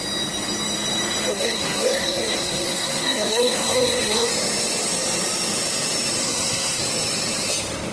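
Heavy truck brakes squealing as a loaded Hino dump truck creeps around a hairpin: a high-pitched whine of several steady tones that shifts pitch about four seconds in, over a low road rumble. A short rising squeak comes near the end.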